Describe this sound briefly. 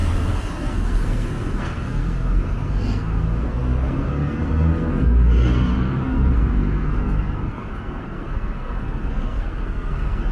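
Road traffic on rain-wet city streets.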